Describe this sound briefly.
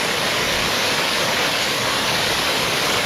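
Waterfall and cascade of a canyon creek pouring over rock slabs into a pool: a steady, even rush of water that doesn't change.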